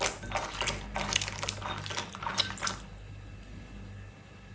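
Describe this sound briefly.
Hands swishing and rubbing dried quince slices in a ceramic bowl of water.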